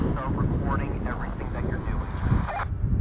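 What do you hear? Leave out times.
A vehicle driving, with steady road and wind noise on the microphone and indistinct voices talking over it.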